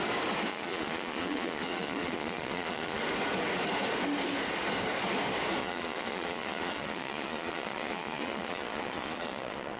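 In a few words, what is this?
train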